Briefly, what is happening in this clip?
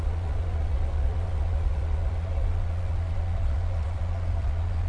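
A steady, unchanging drone of held low organ tones blended with a field recording, several pitches sustained together without change.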